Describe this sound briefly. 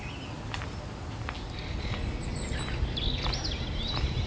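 Small birds chirping on and off over a steady low outdoor rumble, with scattered footsteps on a cobbled lane.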